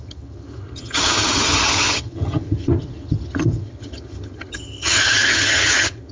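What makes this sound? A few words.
aerosol spray can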